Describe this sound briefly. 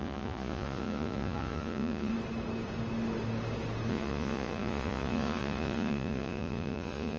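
New York City subway train standing at the platform, its onboard equipment giving a steady low hum.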